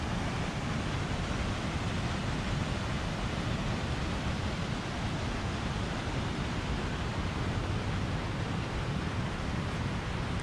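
Papagaio River's rushing water, a steady, even noise that cuts off suddenly just before the end.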